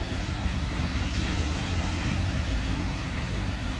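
Steady wash of small waves breaking on a sandy beach, with wind noise on the microphone.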